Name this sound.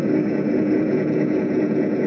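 model train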